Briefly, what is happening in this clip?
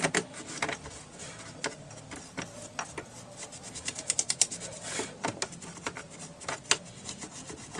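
Hands cleaning the bobbin area of a portable Singer sewing machine, a cloth rubbing and wiping against the plastic and metal, with many irregular clicks and ticks of small parts being handled.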